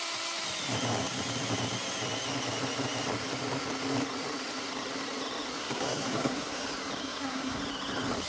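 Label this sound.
chainsaw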